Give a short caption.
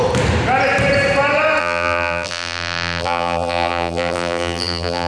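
Live basketball game sounds in an echoing gym: a basketball bouncing on the hardwood floor, sneakers squeaking, and players' voices calling out.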